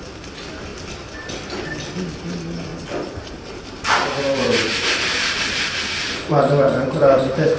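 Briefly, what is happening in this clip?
Hand tools working a wet mosaic panel.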